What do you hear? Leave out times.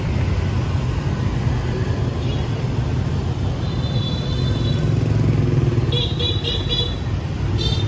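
Street traffic running steadily, a continuous low rumble of passing vehicles.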